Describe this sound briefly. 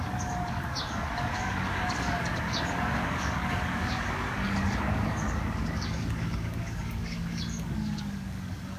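Small birds chirping.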